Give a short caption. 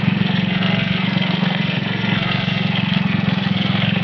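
Motorcycle engine running at a steady speed while riding, with a steady hiss of wind and road noise over it.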